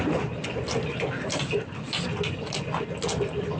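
Mouth smacks and wet chewing clicks from people eating food with their hands: a scatter of short, sharp clicks several times a second, irregular rather than even.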